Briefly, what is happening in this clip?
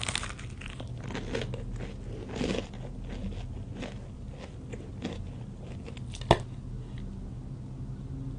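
Close-miked eating sounds: wet chewing of a burger and small bites.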